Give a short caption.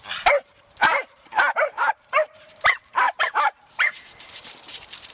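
Small dog barking rapidly, about a dozen short, high barks in quick succession.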